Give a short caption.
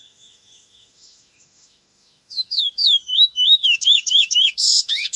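Caged bullfinch singing.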